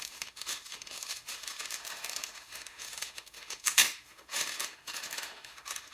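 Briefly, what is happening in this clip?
Plastic bag of foam Nerf darts crinkling as it is handled and cut open with scissors, with scattered small clicks and a few sharp knocks.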